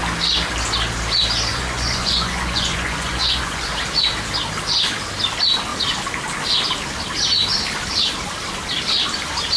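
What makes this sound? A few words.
bird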